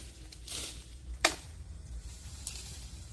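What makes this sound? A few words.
knocks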